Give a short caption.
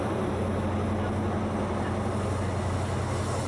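Class 43 power car of an InterCity 125 HST, its MTU diesel engine running loud and steady under power as the train moves past along the platform.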